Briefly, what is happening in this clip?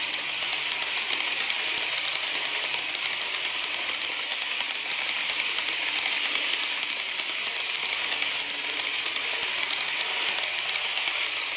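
TOMIX 103 series model electric train running along the track, its wheels clicking and rattling over the rails in a dense, steady patter with a high hiss.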